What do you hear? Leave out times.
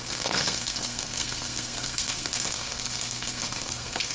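Slices of grilling cheese sizzling in a nonstick frying pan.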